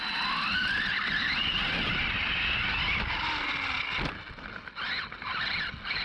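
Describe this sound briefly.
Arrma Kraton 6S RC monster truck's brushless motor and drivetrain whining, the pitch climbing again and again as it accelerates, over a steady rumble of tyres on the road surface. The sound drops away briefly a few times when the throttle is let off.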